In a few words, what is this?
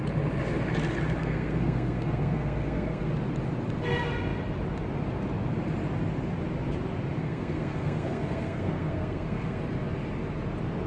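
background noise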